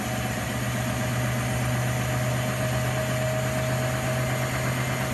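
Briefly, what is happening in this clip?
Primus P6 commercial front-loading washing machine running a 95 °C whites boil wash.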